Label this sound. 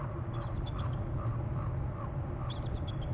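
rumble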